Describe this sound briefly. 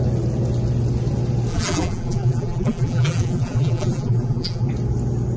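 Hot oil sizzling and dripping in a frying pan as fried samosas are lifted out with tongs, with a few light clicks of the tongs against the pan.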